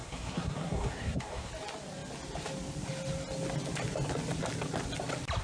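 Irregular footsteps of someone walking with a handheld camera, over a low rumble of handling and wind on the microphone.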